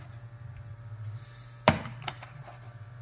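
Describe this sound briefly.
Cardboard earbud box and paper packaging being opened and handled.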